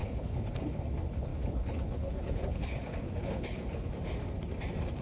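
Narrow-gauge train wagon rolling along the track: a steady low rumble from the running gear with faint irregular clicks from the wheels on the rails, mixed with wind buffeting the microphone.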